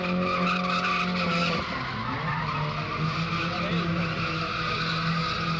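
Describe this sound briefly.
A Nissan Silvia drift car's engine revving hard and held high while its rear tyres screech in a long slide.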